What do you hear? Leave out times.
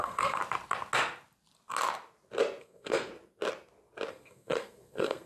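A person biting into a lump of edible chalk and chewing it close to the microphone.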